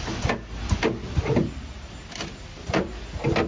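CNC aluminum window corner-assembly machine at work: about seven sharp mechanical clacks at irregular intervals as its clamping and positioning parts move, over a steady low machine hum.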